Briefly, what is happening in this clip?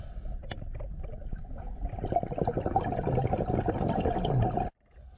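Scuba diver breathing underwater through a regulator: a short hiss on each inhale.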